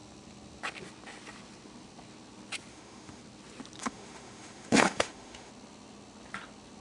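Small puppies moving about, with scattered light knocks and taps; the loudest is a double knock about four and a half seconds in, over a faint steady hum.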